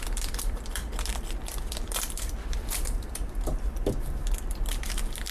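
A small shiny plastic blind-bag wrapper crinkling and crackling as fingers handle it and work it open, with a few sharper crackles along the way.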